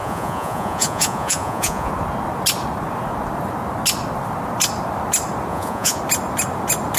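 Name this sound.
woodpecker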